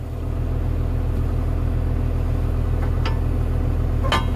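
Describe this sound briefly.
Small sledge hammer striking the steel parts of a Case 450 dozer's track idler and tensioner assembly, with ringing metal-on-metal blows.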